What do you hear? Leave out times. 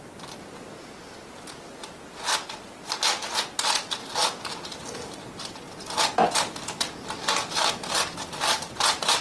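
V-Cube 7 puzzle cube being turned by hand: runs of rapid plastic clicking as its layers are twisted, with a few louder single clacks.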